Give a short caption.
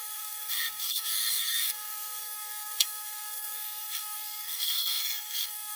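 Bench power tools running with a steady motor hum as a small metal tsuba (sword guard) blank is cut on a bandsaw and shaped on a belt grinder. Short bursts of grinding hiss come again and again each time the metal is pressed to the blade or belt.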